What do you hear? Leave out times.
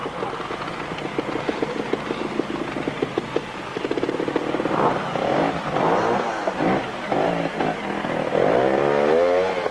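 Trials sidecar outfit's motorcycle engine running under load, revving up and down as the outfit climbs a rocky section.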